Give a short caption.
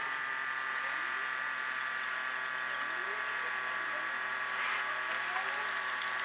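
Car engine idling while stopped at a junction, sped up sixfold so it comes out as a steady, high, many-toned hum.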